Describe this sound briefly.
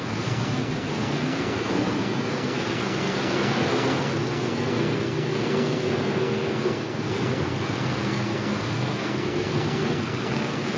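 Several demolition derby cars' engines running and revving at once, their pitches rising and falling over a continuous din.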